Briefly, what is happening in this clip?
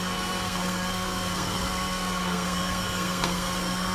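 Electric countertop blender motor running steadily at one speed, blending a liquid lemon drink.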